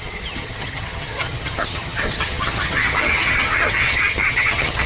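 Wild animal calls in tropical forest: a quick run of many short, high calls starts about two seconds in, over a faint steady forest background.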